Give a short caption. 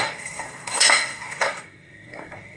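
Brass cups and ceramic crockery clinking and knocking together as they are picked up and set down on trays.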